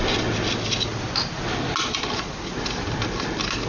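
Small metal clicks and taps as 8mm nuts are handled and threaded by hand onto the rear studs of an alternator, with two sharp clicks close together about two seconds in and a few more near the end.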